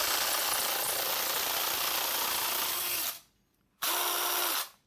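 Cordless DeWalt drill driving a DeWalt DWASHRIR shear attachment, its blades chattering loudly as it cuts through sheet steel for a little over three seconds. The drill stops, then runs again for just under a second with a steady motor whine.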